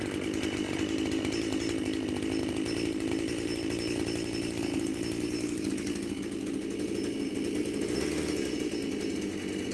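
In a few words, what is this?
brush cutter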